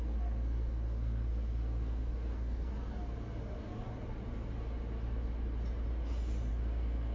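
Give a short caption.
Tokyo Metro 02 series subway train running: a steady deep rumble of wheels and running gear.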